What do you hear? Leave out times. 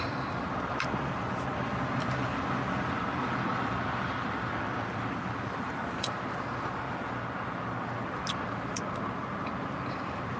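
Eating sounds: scattered wet clicks and smacks of lips and fingers as sauce is licked off the fingers, over a steady background hiss.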